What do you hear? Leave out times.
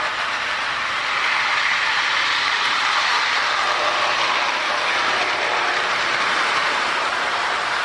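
Marx tinplate model train running on tinplate track: the E7-motored boxcab's gearing and wheels give a steady whir and rattle on the rails.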